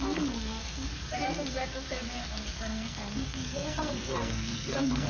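Samgyupsal pork slices sizzling steadily on a round electric grill pan, with voices chatting over it now and then.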